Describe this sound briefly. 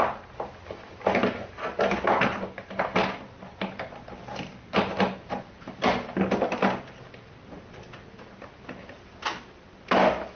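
White plastic housing of a split air-conditioner's indoor unit being handled and pushed back into place, knocking and clicking irregularly.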